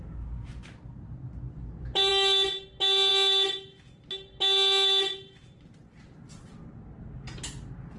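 Motorcycle horn honked three times in short steady single-tone blasts, the first two close together and the third after a short gap.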